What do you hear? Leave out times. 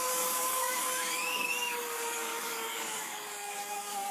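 Electric RC speedboat with a 3650-size, 3000 KV brushless motor on a 2S LiPo running at speed.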